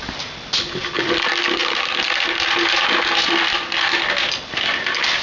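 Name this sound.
newspaper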